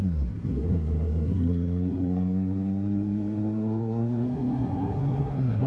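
Large-displacement sport motorcycle accelerating away. Its engine pitch drops and climbs again at quick gear changes about half a second and half a second in, then rises steadily through one gear, and dips again at another shift just before the sound cuts off suddenly near the end.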